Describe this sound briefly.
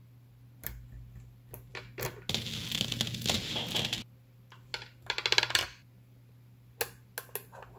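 Small metal magnetic balls being handled: squeezed, pulled apart and snapped together by hand, in a run of sharp clicks and short rattling bursts with brief pauses between.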